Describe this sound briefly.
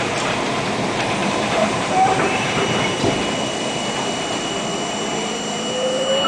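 Budd R32 subway train accelerating in a tunnel.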